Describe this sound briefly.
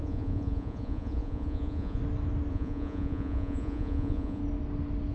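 Car driving along at a steady pace: a low rumble of road and tyre noise under a steady engine hum whose pitch creeps slowly upward.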